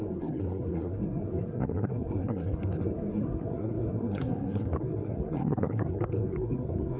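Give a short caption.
Road noise and engine rumble heard inside a moving vehicle's cabin, steady throughout, with scattered small clicks and rattles from the cab.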